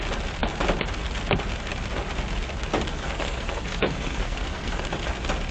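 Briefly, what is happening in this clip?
Rain falling on a car's roof and windshield, heard from inside the car: a steady hiss full of individual drop hits, with a low steady hum underneath.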